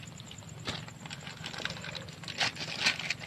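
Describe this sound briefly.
Mesh and frame of a round crab net trap rustling and scraping as it is handled with a mud crab inside.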